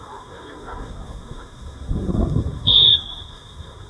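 A referee's whistle blown once, a short sharp blast about two and a half seconds in that is the loudest sound, trailing off faintly. Before it, distant shouts from players on the pitch and a low rumble.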